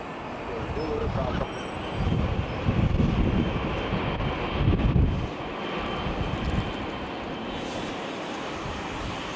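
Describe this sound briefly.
Jet airliner engine noise at an airport, with low gusts of wind buffeting the microphone.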